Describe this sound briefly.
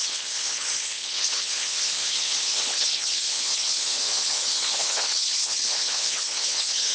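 Rain falling, a steady high hiss that starts and stops abruptly.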